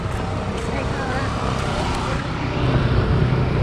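Road traffic: a steady vehicle engine hum that grows louder about two and a half seconds in, with people talking nearby.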